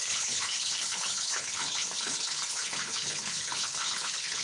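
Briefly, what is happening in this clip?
Raw chicken pieces frying in hot oil in an iron karahi: a steady sizzle.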